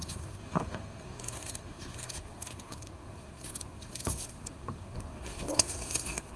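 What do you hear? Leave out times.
Dry rustling and crinkling in short, irregular bursts, with a few light knocks.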